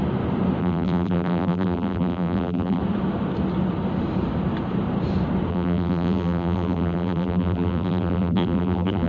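Steady drone of a car driving at road speed, heard inside the cabin: engine and tyre noise with a low hum.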